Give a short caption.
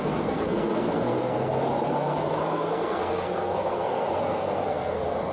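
Heavy diesel traffic going by: a BeST Premium high-deck coach pulling away, its engine note rising as it gathers speed, among passing trucks.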